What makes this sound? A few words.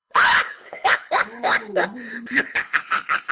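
laughter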